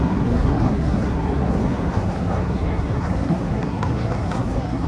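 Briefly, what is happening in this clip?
City street traffic noise.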